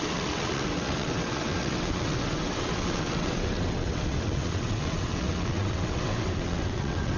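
Steady rush of air over the cockpit canopy of a Schleicher ASK 13 glider flying a fast low pass. The glider has no engine, so the sound is airflow noise.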